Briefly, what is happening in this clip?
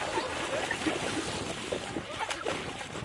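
Children wading waist-deep in a shallow pond, slapping and churning the water with their hands in irregular splashes and sloshing.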